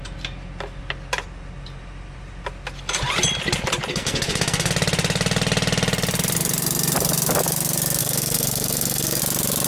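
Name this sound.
transfer pump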